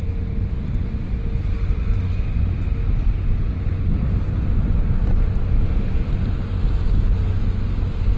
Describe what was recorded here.
Rainy Day, Fishing harbor full of parked, Fishing boat motor sound, Binaural recordings, Zoom H4n+ Soundman OKM II